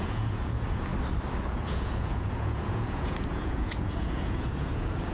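Steady outdoor street noise: a low rumble of road traffic, with a few faint clicks.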